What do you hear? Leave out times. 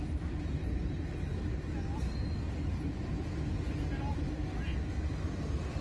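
Freight cars rolling slowly past at close range.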